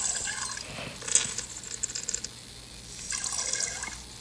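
Water trickling and dripping from a small plastic toy doll's ears into a bowl of water, the doll's water trick, in about four short spells.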